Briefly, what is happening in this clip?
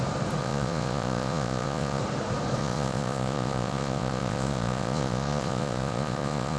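Steady low mechanical hum of a motor running, with a faint higher steady tone above it and no breaks.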